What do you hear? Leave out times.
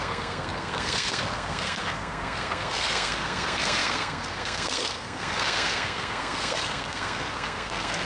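River water lapping and slapping in irregular small splashes, with wind on the microphone.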